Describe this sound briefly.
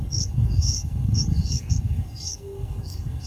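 Bulbul nestlings begging.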